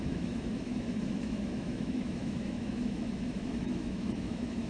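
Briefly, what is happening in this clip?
Cave stream flowing through a low, water-filled crawlway: a constant deep rushing of water that goes on without a break.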